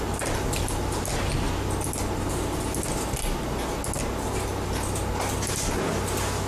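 Scattered computer mouse clicks at irregular intervals over a steady low electrical hum.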